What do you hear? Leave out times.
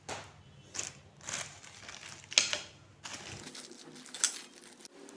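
Plastic packaging crinkling and tearing in irregular bursts as hands open a plastic courier mailer and handle the clear plastic bag inside.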